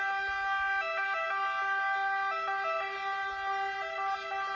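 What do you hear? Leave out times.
Fire engines sounding their horns and sirens together, a long unbroken blare of several steady tones, sounded in salute.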